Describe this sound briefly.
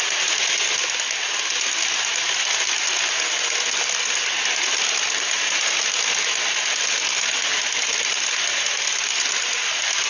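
Model electric trains running on sectional track.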